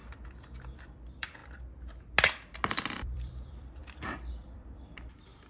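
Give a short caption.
Camera clicks and handling noise.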